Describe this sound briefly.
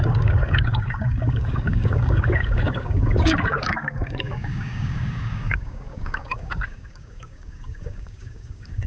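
Underwater water noise around a diver's camera, gurgling and rushing, swelling and fading in long stretches with quieter gaps.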